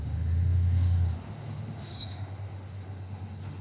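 Motor vehicle engine running with a deep hum that swells loud for about a second near the start, then eases back to a steady idle.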